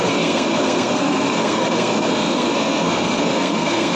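Steady, even rushing roar of a cooking fire under a big aluminium pot of goat trotter curry that is on the boil and steaming.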